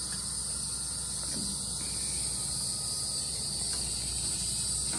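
Steady high-pitched chirring of an insect chorus, with a faint low rumble beneath it.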